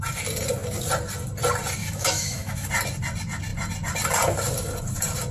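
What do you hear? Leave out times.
A steel utensil clinking and scraping against a hammered stainless-steel pan as it stirs and breaks up jaggery lumps melting in liquid, many sharp clicks over a steady low hum.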